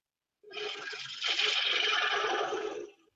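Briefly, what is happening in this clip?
Bowl gouge cutting the face of a spinning wooden bowl blank on a lathe.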